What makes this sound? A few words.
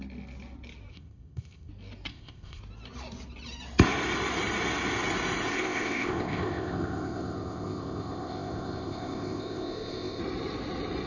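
gas torch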